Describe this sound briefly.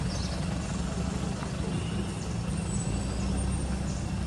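Low rumble of a motor vehicle's engine running nearby.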